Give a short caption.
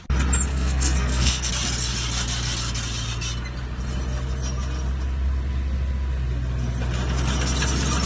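Heavy diesel earthmoving machine running steadily with a low hum.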